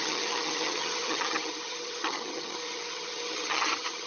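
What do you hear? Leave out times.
Sanitaire upright vacuum cleaner running steadily on carpet, a motor whine over the rush of suction.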